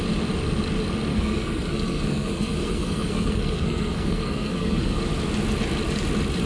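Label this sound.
wind noise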